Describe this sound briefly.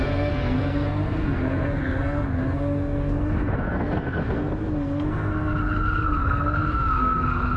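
BMW E36 M3's 3.0-litre S50B30 straight-six, heard from inside the cabin, running high in the revs with its pitch rising and falling on the throttle through a drift.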